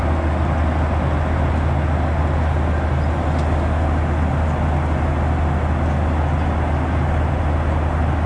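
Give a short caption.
Steady cabin noise of an airliner in flight: a constant low drone of the jet engines and airflow with an even rushing hiss over it, unchanging throughout.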